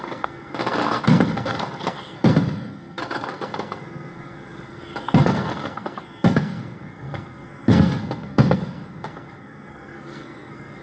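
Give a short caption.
Aerial fireworks bursting overhead.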